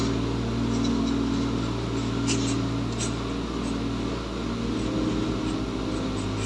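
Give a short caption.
Pencil sketching on paper: scattered short, faint scratching strokes. Over them.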